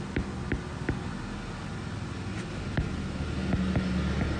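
Stylus tip tapping and clicking on a tablet's glass screen while handwriting, a string of short, irregular clicks with one louder tap about three seconds in, over a faint low hum.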